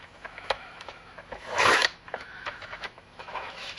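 Sliding-blade paper trimmer cutting the edge off a sheet of cardstock-weight paper: small clicks and paper rustles, then one short swish of the cut about two seconds in.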